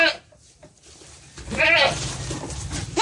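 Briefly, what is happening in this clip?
A young goat kid bleating over and over, about fifteen short, high calls with brief gaps between them, as it is held and fitted with a rope halter.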